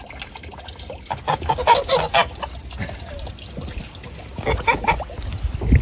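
Domestic geese honking in two bouts of quick repeated calls, one about one and a half seconds in and a shorter one near the end.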